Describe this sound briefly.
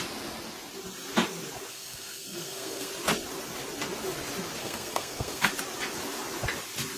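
Workshop handling of used tyres and plastic packing wrap: several sharp knocks and clicks.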